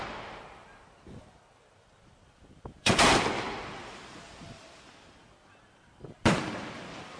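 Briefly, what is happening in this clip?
Display firework shells going off close by.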